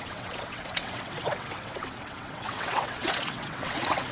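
Shallow lake water lapping and trickling at the shoreline, with a few faint, short splashes.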